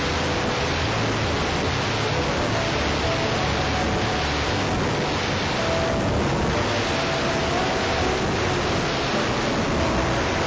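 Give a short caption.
Steady, loud rushing noise of an RC plane in flight, heard through its onboard camera's microphone: airflow over the mic mixed with the buzz of the O.S. Max .25 LA two-stroke glow engine, whose pitch wanders slightly.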